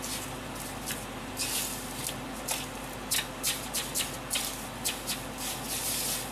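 Chopsticks tapping and scraping on a baking tray as chicken cutlets are pressed and turned in panko breadcrumbs: irregular light clicks and brief crumb rustles over a steady low hum.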